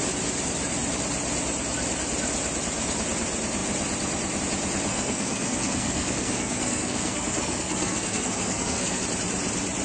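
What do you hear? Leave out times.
64-inch multi-needle shuttle quilting machine running, its needle bars stitching with a rapid, even mechanical clatter at a steady level.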